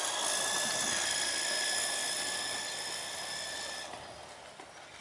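Electric drive motor and gears of a 1:12 Cheetah Kyamrc Climbing Strong Power Truck Max RC truck whining as it drives along the street, a steady high whine that fades out about four seconds in.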